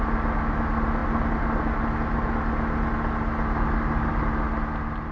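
Rotax 503 two-stroke twin of a Quad City Challenger II ultralight idling steadily on the ground, fading out near the end.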